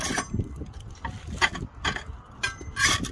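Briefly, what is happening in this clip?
Roof tiles knocking and scraping against one another as a tile is worked back into its row by hand, an irregular run of sharp clacks and scrapes, over wind rumbling on the microphone.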